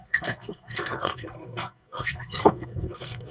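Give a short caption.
Close-up chewing and mouth sounds of someone eating tomato slices.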